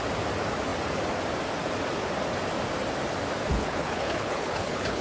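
Steady rush of river water pouring over a low concrete weir, with a short low thump about three and a half seconds in and another near the end.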